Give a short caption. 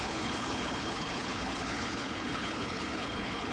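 Boeing 747-400 jumbo jet's four turbofan engines running at high power on the runway: a steady, loud jet noise with a thin high whine held on one pitch.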